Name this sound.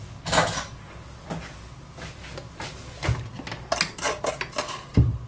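coffee grinder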